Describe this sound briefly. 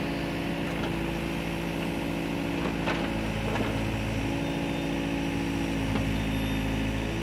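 Samsung excavator's diesel engine running steadily while the hydraulics swing and tilt a tilt bucket.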